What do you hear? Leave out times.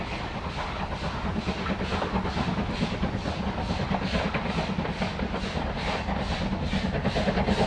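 Steam locomotive working along the line.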